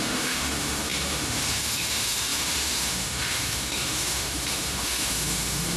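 Water spinach stir-frying in a wok with a steady sizzle, a metal spatula scraping and clacking against the wok every so often as it is tossed.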